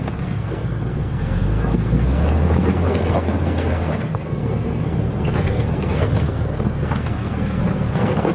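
Jeep Wrangler TJ's engine pulling at low speed up a steep rocky climb. The revs rise about one and a half seconds in and ease back near the middle. Loose rocks crunch and knock under the tyres.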